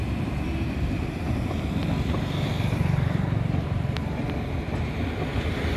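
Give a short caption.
Passenger train hauled by a WAP-7 electric locomotive pulling out and rolling past, a steady low rumble of wheels on the rails, with a few sharp clicks late on.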